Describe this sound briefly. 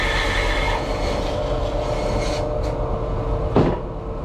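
Bandsaw running, its blade cutting through a piece of wood.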